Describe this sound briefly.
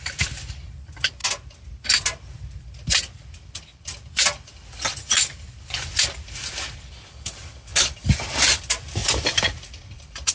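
Camp gear being handled and set up.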